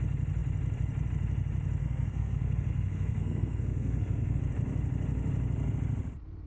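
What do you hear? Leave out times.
KTM 1290 Super Adventure R's V-twin engine running at a steady speed on a gravel road, with wind and tyre noise.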